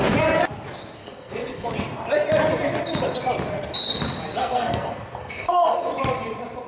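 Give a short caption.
Live game sound in an echoing gym: a basketball bouncing on the court floor, players' shouts and voices, and a few short high squeaks.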